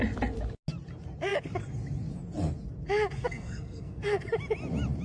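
A short noisy burst right at the start. About half a second in comes a string of short, high, rising-and-falling yelping howls from a puppy, repeated every half-second to a second.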